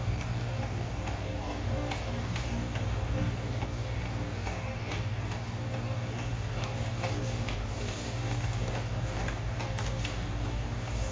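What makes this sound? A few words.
ticking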